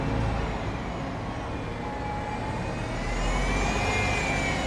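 Natural-gas city bus pulling away and passing close, its engine rumbling steadily with a high whine that rises and falls in pitch. It gets louder from about three seconds in.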